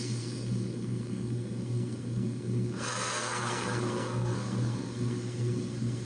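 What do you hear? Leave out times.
A slow, deep breath taken as a breathing exercise.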